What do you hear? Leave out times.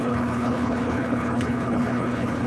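Grizzly G9972Z metal lathe running at a steady speed with a constant motor and gear hum.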